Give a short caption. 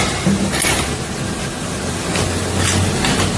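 Kitchenware being handled.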